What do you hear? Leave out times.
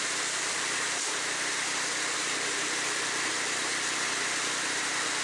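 Cordwood buzz saw's 30-inch circular blade, belt-driven by an 8 hp Tecumseh engine, cutting slab wood.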